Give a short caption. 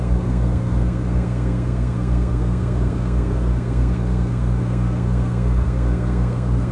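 A steady low hum over a faint hiss, unchanging throughout.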